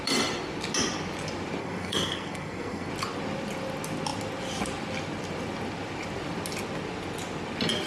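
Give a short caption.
Metal spoon and fork clinking against glass bowls and a plate while eating, a few separate sharp clinks with short rings.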